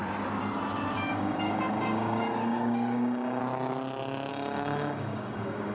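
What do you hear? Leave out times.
Car engines revving and passing by, their pitch climbing again and again as they accelerate.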